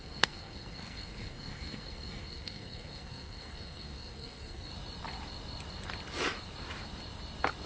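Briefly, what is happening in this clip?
Insects chirring at a campsite.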